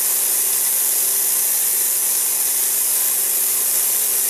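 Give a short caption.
Pressure washer running steadily: a loud hiss from the high-pressure water jet over the steady hum of the pump.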